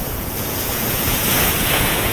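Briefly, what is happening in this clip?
Surf washing against breakwater boulders, with wind buffeting the microphone.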